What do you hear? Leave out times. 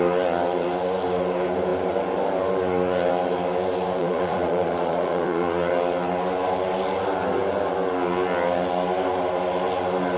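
Motorcycle engines running hard as the bikes circle the wall of a wooden well-of-death drum.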